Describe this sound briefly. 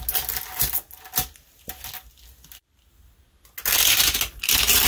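Thousands of small neodymium ball magnets crackling and clicking against each other as layers of a magnet pyramid are pried apart and lifted off. The sound comes in several bursts.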